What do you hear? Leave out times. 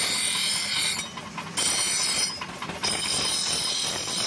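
Forged steel axe head being ground on a shaft-driven abrasive wheel: a steady, hissing grind of steel against the stone that breaks off briefly now and then as the blade comes off the wheel.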